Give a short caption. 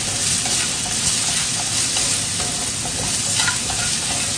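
Chopped onion sizzling in hot oil in a non-stick frying pan, with a steady hiss, while being stirred with wooden chopsticks that give light scattered taps and scrapes against the pan.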